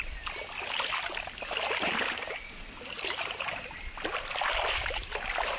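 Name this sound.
creek water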